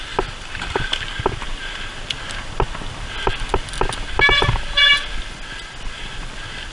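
Cyclocross bike riding fast over rough gravel and dirt: a steady rumble with irregular rattles and knocks as the bike jolts over stones. A brief high-pitched sound comes twice, about four seconds in.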